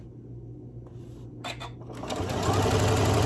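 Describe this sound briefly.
Janome M7 sewing machine stitching a seam through pieced quilt fabric.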